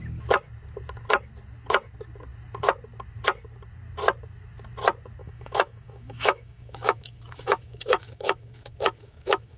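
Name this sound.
knife chopping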